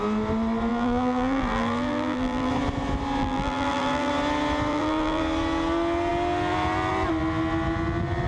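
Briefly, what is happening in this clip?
Sportbike engine heard from onboard at racing speed.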